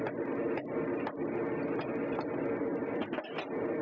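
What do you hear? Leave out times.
A machine running with a steady drone and hum.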